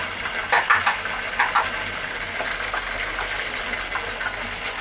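Steady hiss of a pan of homemade pizza cooking on a gas stove, with a few short, sharp pops about a second in and again shortly after.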